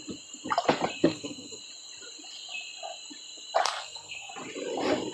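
Irregular splashes and drips of stream water as hands work in the shallows, over a steady high insect drone.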